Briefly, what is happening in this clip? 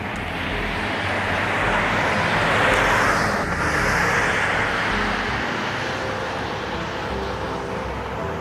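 Boeing 777 jetliner on final approach.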